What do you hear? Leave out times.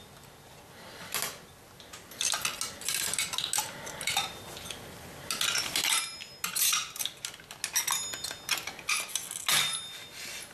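Small metallic clicks and clinks of a screwdriver and tiny screws on a hard drive's metal parts as its platter clamp is unscrewed and the pieces are handled. The clicks come in scattered bursts.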